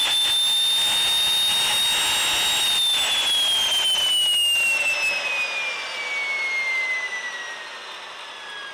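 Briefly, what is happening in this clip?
T-62-32A gas turbine spun by its electric starter in a dry start, with no fuel or ignition so no light-off.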